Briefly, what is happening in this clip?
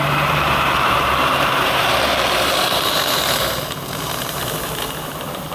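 Model railway train running on its track: a whirring, rattling run that swells as the train passes close by, drops away briefly.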